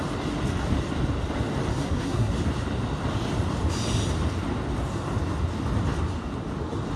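Keikyu Line electric train running on nearby track, a steady low rumble, with a brief high hiss about three and a half seconds in.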